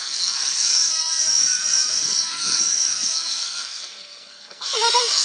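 Electric angle grinder with an abrasive disc grinding the edge of a steel rebar knife blade, a steady high whine that fades out about three and a half seconds in. Near the end, another, louder sound starts abruptly.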